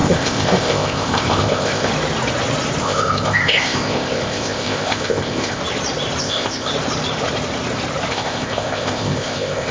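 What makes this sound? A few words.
birds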